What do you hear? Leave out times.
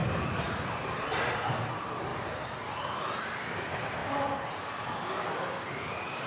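Several electric 1:10 RC offroad buggies racing together in a hall: their motors whine, rising and falling quickly as they accelerate and brake, over a constant hiss of tyres on the track.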